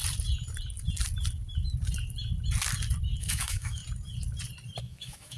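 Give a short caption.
Footsteps crunching and rustling through long grass and dry teak leaves, over small birds chirping repeatedly. A low wind rumble on the microphone runs underneath.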